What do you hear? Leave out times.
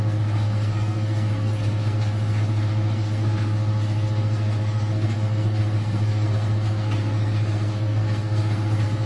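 Small electric descaling pump running with a steady low hum, circulating vinegar through a tankless water heater to flush out scale.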